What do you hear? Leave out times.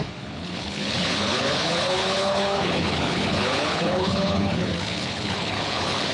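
Demolition derby cars' engines running and revving hard together, with repeated rising revs as the cars push and ram in the arena.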